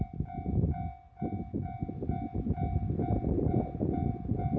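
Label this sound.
level crossing bell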